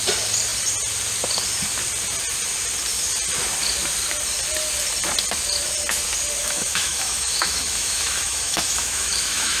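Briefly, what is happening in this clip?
Steady high-pitched drone of forest insects.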